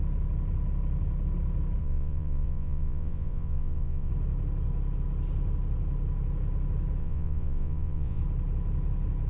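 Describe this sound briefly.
Alexander Dennis Enviro400 double-decker bus engine running steadily at an unchanging pitch, a constant low drone with a faint steady whine above it.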